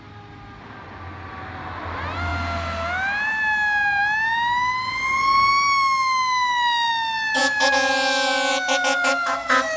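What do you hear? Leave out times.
Fire engine sirens wailing, rising and falling in pitch.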